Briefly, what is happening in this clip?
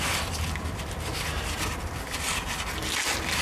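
Scattered clicks, clinks and scrapes of a long breaker bar and socket being worked on a car's front wheel hub nut and wheel bolts.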